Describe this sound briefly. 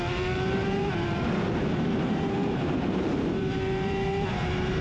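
BMW S1000RR inline-four engine heard from onboard at speed.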